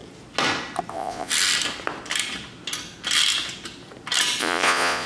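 Socket ratchet clicking in about four runs, each lasting about half a second to a second, as a bolt is tightened through aluminium angle and a paint pole.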